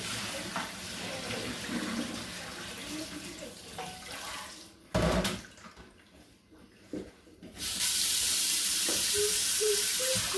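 Water pouring off a pot of boiled spaghetti through a plastic colander into a steel sink, with a single loud metal clunk about halfway through. A couple of seconds later the tap is turned on and runs steadily onto the pasta in the pot.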